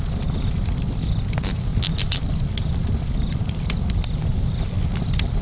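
Campfire crackling: irregular sharp pops and snaps of burning wood over a steady low rumble of the flames.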